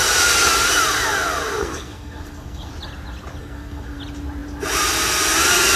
Soundscapes > Other
Electric chainsaw, large pine 04/26/2023
Cutting tree with electric chain saw
tree-work, electric, chainsaw, cutting